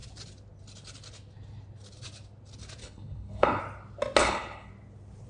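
A lemon rubbed across a metal hand grater in quick, repeated rasping strokes as it is zested. About three and a half seconds in, a knife cuts through the lemon onto a wooden cutting board with two loud, sharp strokes.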